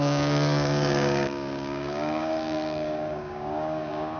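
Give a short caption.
Single-cylinder Saito FA-120 four-stroke glow engine of an RC Stampe biplane running in flight, set a little rich, its pitch rising and falling as the plane manoeuvres overhead.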